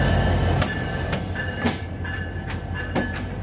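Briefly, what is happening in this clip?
Diesel-electric locomotive of a passenger train passing close by.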